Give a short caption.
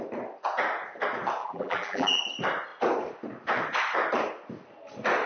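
Table tennis rallies: the ball clicking back and forth off the bats and bouncing on the table in quick runs, with short pauses between points.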